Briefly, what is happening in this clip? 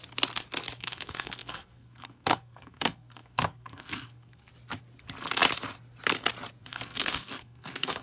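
Hands squeezing and stretching thick white slime with small coloured beads in it, making a dense run of wet crackles and pops as air pockets burst. The crackling comes in louder bursts in several stretches.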